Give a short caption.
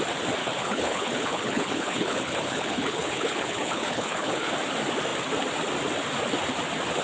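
Stream water cascading over boulders into a rock pool, with small waterfalls behind: a steady, unbroken rushing of water.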